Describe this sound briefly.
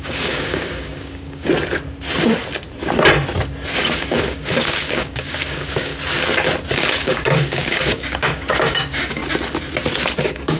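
Thick slime being pressed and squeezed by hand, giving dense, irregular crackling pops and squelches as trapped air pockets burst.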